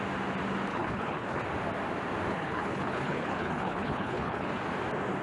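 Steady, even din of a vehicle assembly plant floor: constant machinery and ventilation noise with a low hum that fades about half a second in and returns near the end.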